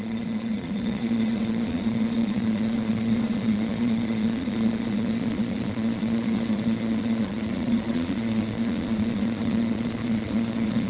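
Steady machine hum: one constant low tone over an even hiss, unchanging throughout.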